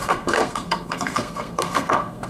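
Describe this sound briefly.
Small packaging and accessory parts handled by hand.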